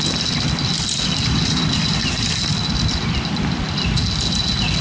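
Wind rumbling on the microphone while a spinning reel is cranked in short spells of ticking as a hooked carp is played. A steady thin high whine runs underneath.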